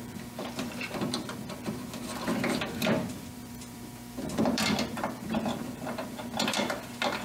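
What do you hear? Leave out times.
Scattered clicks, taps and knocks of small metal hardware being handled and fitted by hand against a VW Mk1 Caddy's steel tailgate, as the tailgate handle's mounting nuts go on. A steady low hum runs underneath.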